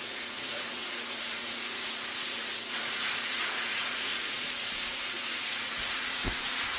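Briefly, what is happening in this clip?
Pressure washer blasting a steady, hissing jet of water onto a scalded hog carcass, stripping the last hair and the outer layer of skin.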